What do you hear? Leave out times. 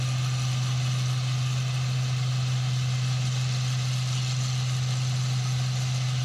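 New Holland combine harvester running steadily as it cuts rice: a constant low engine drone.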